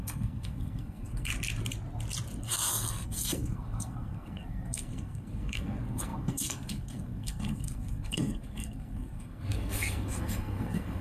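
Someone eating whole cooked crayfish by hand: shells cracked and pulled apart, with chewing and lip sounds, heard as scattered small clicks and a brief louder noise about two and a half seconds in.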